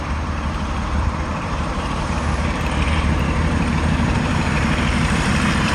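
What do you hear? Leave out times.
Diesel locomotive hauling a train of coaches approaches with its engine running.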